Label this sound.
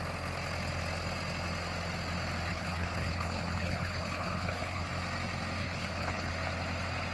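tractor engine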